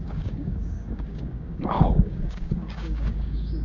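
Footsteps of someone walking along a street, faint short steps over a steady low rumble, broken about halfway by a loud exclaimed "Oh!".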